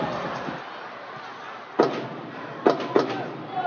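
A football being kicked on the pitch: sharp thuds of passes, the first about two seconds in, then two close together near the three-second mark, over stadium ambience.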